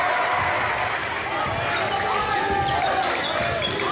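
Basketball game on a gym court: many short sneaker squeaks on the hardwood, with ball bounces and the voices of players and crowd in the gym.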